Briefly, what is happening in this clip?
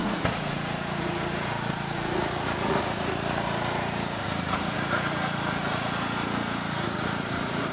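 Troy-Bilt riding lawn mower engine running as the mower drives.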